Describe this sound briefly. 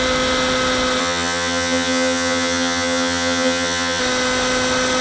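Dynam Hawk Sky RC plane's electric brushless motor and propeller whining at a steady pitch, with wind rushing past the onboard camera.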